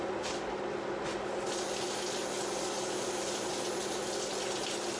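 Water running from a tap, starting about two seconds in, over a steady low hum, with a few light knocks before it.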